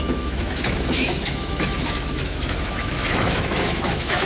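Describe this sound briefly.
Truck driving along a rough dirt road, its body rattling and clanking over a steady low engine drone.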